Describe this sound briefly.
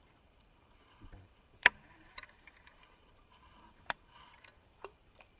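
Fishing rod and baitcasting reel being handled: a few sharp, isolated clicks.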